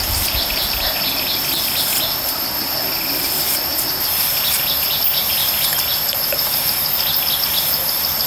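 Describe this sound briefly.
Insects trilling steadily in a high, continuous whine.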